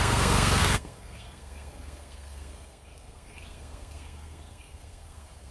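A loud rushing noise that cuts off abruptly about a second in. After it, a few faint high bird chirps come roughly a second apart over a low, soft rumble of outdoor background.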